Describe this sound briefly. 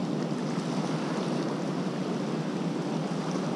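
Steady rush of water pouring from an open dam spillway gate and churning into the river below.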